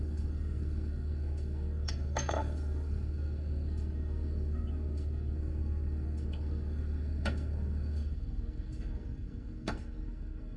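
Body-shop stud welder humming loudly as its electrode is held against the car's steel body panel, with a few sharp metallic clicks. The hum cuts off about eight seconds in.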